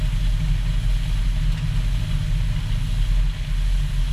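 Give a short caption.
Single outboard motor running steadily at high cruising speed, about 45 mph, with heavy wind rushing over the microphone and water rushing past the hull. The sound is a loud, continuous low rumble that holds steady throughout.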